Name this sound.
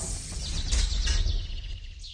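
birds and engine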